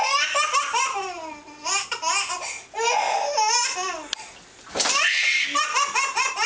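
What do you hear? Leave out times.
Baby laughing in runs of giggles and belly laughs, broken by two short pauses.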